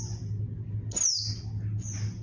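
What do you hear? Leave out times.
Female white-eye (pleci) calling again and again.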